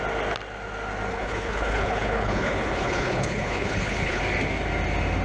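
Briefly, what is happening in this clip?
Grapple truck's engine running steadily, a constant low hum.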